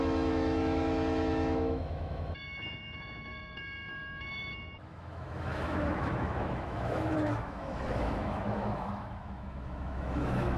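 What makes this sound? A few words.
crossing bell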